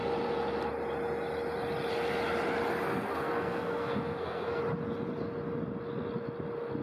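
Street traffic noise as a car drives past, with a steady, unchanging tone throughout; a low horn-like sound cuts off just at the start.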